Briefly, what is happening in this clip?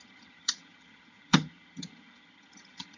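Trading cards being handled.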